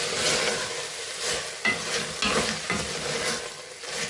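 A spoon stirring and scraping hot mushroom masala against the metal of an open pressure cooker, in repeated strokes about twice a second, over a light steady sizzle of the mushrooms frying.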